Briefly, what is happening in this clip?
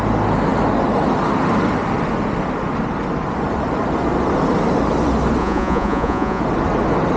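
Road traffic: cars passing on the road, a steady tyre and engine noise that swells and eases as each one goes by.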